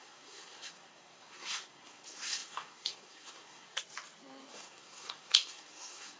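Scattered faint clicks and crackles, irregular, with one sharper click about five and a half seconds in, from macaques shifting and grooming among the branches.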